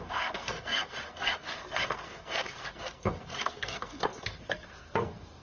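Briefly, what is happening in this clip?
Hand saw cutting through a wooden plank in quick back-and-forth rasping strokes.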